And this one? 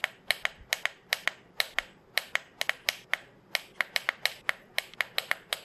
Pressing the Button of a Mosquito Killer Racquet
Sound of pressing the push button switch of a mosquito racquet. Recorded using Xiaomi 11 Lite NE. Removed noise in Audacity.
Recorded by Joseph
button, click, item, mosquito-bat, press, push, racquet, short, switch, tech